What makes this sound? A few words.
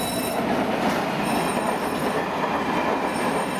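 freight train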